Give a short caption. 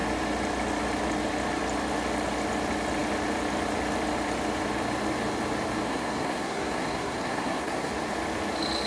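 Machining centre's end mill cutting slots in an aluminium part under flood coolant: a steady, loud machining drone with several held tones.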